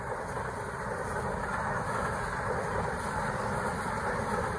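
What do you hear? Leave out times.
Passenger coaches of the Khyber Mail express rolling past at speed close by, a steady noise of wheels on rails. It grows louder to a peak.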